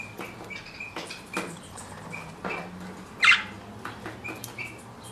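Caged budgerigars chirping: a dozen or so short, high chirps, with one louder call about three seconds in, among light clicks and taps.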